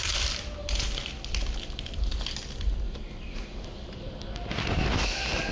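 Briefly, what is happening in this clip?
Dong leaves rustling and crinkling as they are folded and pressed by hand into a square bánh chưng packet.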